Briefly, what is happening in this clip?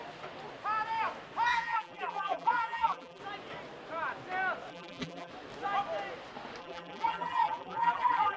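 Voices shouting at a rugby league match: a low murmur of chatter.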